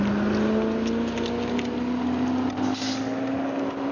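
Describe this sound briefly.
Sports car engines, a 2011 Maserati GranCabrio's V8 among them, driving past and accelerating away through the gears. The engine note climbs and falls back at each shift.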